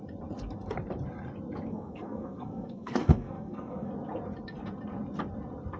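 Small clicks and handling knocks from fishing gear and the boat, with one sharp, loud knock about three seconds in, over a steady low background rumble.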